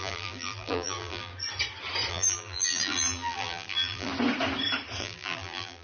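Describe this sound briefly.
A baby's short squeals and vocal noises.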